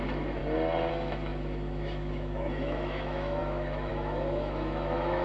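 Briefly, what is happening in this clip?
Several bilcross race car engines revving hard, their notes rising and falling as the cars race round the track. A steady low hum runs underneath.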